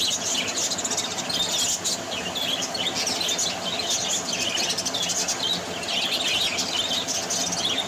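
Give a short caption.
A flock of budgerigars chattering without pause, many short high chirps overlapping in a dense stream.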